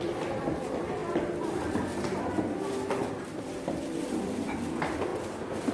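Footsteps going down hard stairs, a scattered series of light steps, over indistinct background voices.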